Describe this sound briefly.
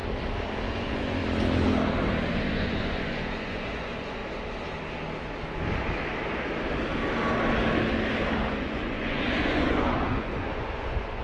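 Steady rush of wind buffeting the microphone, mixed with tyre noise, on an e-bike riding at about 25 km/h on a paved road.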